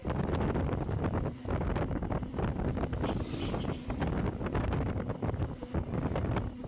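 Heavy wind buffeting the microphone of a moving vehicle, a loud rumbling rush with brief dips, with road and engine noise underneath.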